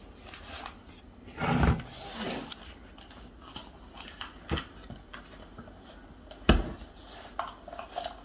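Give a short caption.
Small plastic objects, a baby-food pouch and a snack cup, handled and tapped on a table.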